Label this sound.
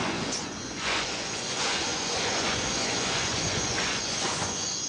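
rumble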